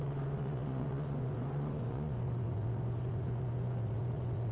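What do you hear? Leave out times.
PS 12 portable fire pump's petrol engine running flat out, loud and steady, while pumping water through the hoses to the nozzles during a fire attack.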